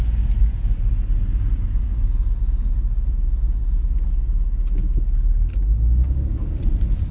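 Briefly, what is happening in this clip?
Steady low rumble and tyre noise of a car driving on wet pavement, heard from inside the car.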